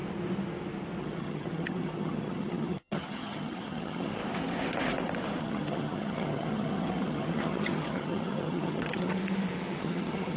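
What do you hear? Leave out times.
Steady roar of a heavy rain and hail downpour.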